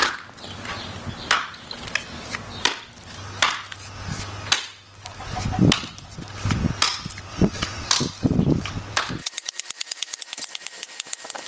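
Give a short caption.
Small forest axe chopping into a black walnut stump.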